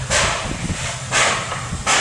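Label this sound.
steam locomotive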